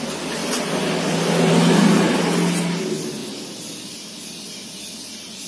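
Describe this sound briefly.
A vehicle engine passing by.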